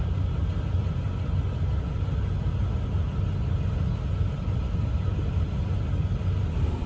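A car engine idling: a steady low rumble.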